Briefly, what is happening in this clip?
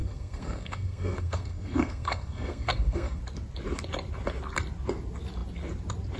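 Lumps of chalk being bitten and chewed, with dense, irregular crunching and crackling as the chunks break between the teeth, over a low steady hum.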